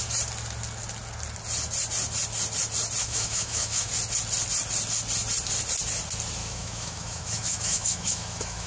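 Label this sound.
hand saw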